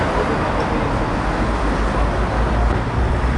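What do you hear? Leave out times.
Street traffic: motor vehicle engines running and passing, over steady road noise that swells and fades as vehicles go by.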